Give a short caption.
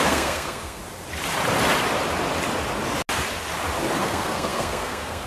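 Sea waves breaking and washing up the shore.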